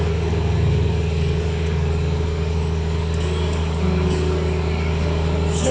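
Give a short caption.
Steady low hum of an engine running, with a few faint crackles from the campfire.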